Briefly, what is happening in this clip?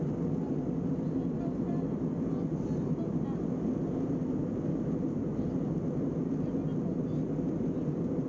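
Steady cabin noise of an airliner in flight: an even rush of air and engine drone with a low hum, unchanging throughout.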